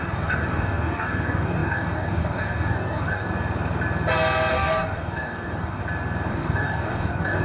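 Onboard sound of an HO-scale Athearn Genesis ES44AC model locomotive: a short horn blast of under a second about three and a half seconds in, and another starting right at the end, over a steady low rumble and a short high tone repeating about every two-thirds of a second.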